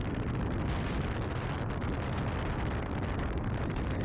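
Wind rushing over the microphone together with the steady rumble of a B&M wing coaster train running at speed on its steel track.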